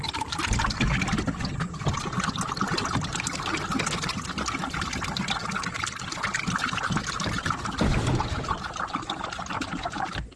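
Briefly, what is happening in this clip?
Tractor hydraulic fluid pouring from an upended 5-gallon bucket into a boom lift's hydraulic reservoir through the open filler hole, refilling the tank. The pour runs steadily.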